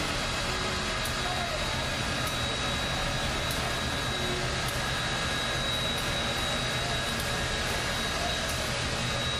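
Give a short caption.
Canadian National steam locomotive 3254 standing on a turning turntable, its steam hissing steadily, with a thin, steady high whine above the hiss.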